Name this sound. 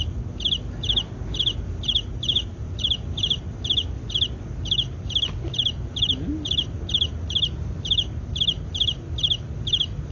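animal call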